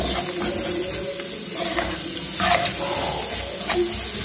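Wooden spatula stirring diced vegetables and scrambled egg in a non-stick wok, with a few scraping strokes over a steady sizzle of frying.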